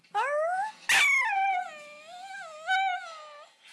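Jack Russell terrier howling: a rising note, then one long wavering howl that sinks slowly in pitch and fades out near the end.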